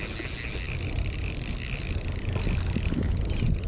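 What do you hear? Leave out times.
Wind rumbling on the microphone under a steady high hiss.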